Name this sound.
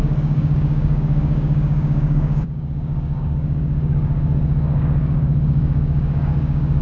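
boat engine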